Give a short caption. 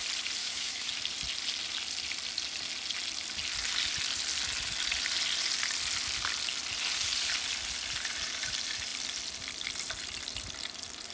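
Flour-coated chicken thighs deep-frying in hot oil.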